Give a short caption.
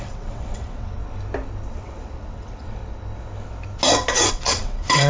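A metal ladle scraping and clinking against a wok as the stir-fried shrimp is scooped out for plating. It comes in two bouts.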